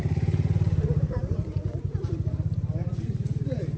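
An engine running steadily close by, with a fast, even pulse, a little louder in the first second or so.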